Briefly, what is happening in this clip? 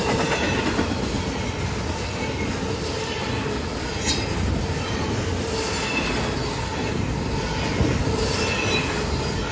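Double-stack intermodal freight cars rolling past at speed: a steady rumble and clatter of steel wheels on rail, with repeated sharp clicks as the wheels pass over the rail joints.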